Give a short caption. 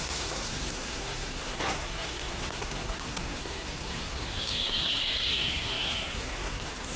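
Forest ambience: a steady rustle of wind through leafy trees, with short chirps from birds or insects now and then.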